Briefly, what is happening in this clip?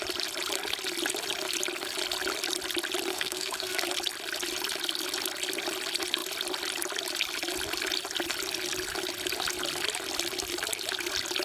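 Water pouring in a steady stream into a stone water trough (sugak), splashing without a break.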